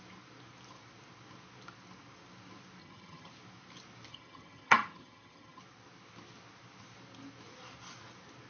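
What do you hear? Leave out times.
Kitchen knife cutting raw chicken on a wooden chopping board: faint wet squishing of the meat, broken by a few sharp knocks of the blade striking the board.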